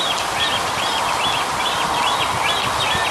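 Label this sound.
bird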